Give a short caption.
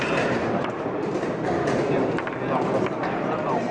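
Indistinct voices talking in the background.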